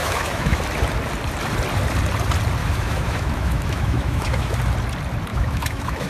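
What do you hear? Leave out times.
Steady rush of river water at a rocky bank, with a low rumble under it and a few faint clicks.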